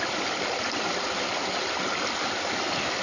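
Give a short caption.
Stream water running steadily, a continuous babble of flowing water, with a couple of brief faint knocks.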